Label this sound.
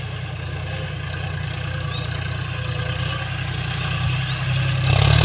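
tractor engine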